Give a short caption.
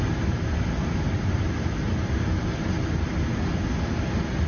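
Cabin noise of a Boeing 787-9 Dreamliner taxiing after landing: a steady low rumble of the engines at taxi power and the airframe rolling, with a faint steady hum.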